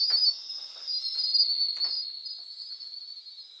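Chorus of night-singing tropical forest insects such as katydids and crickets: a steady, high-pitched buzzing trill.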